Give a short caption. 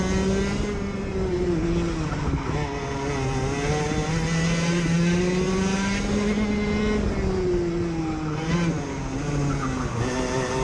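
IAME KA100 kart's 100cc two-stroke engine at racing speed, its pitch repeatedly climbing under acceleration and dropping as the kart slows for corners.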